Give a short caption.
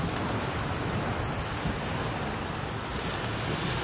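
Ocean surf washing onto the beach with wind buffeting the microphone.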